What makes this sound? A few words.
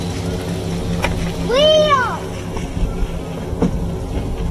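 child voice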